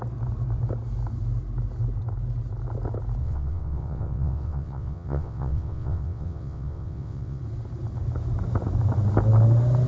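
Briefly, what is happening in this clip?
VW Golf R's turbocharged four-cylinder engine and resonator-delete exhaust heard from inside the cabin under acceleration.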